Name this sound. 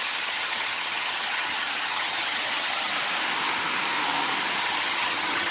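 car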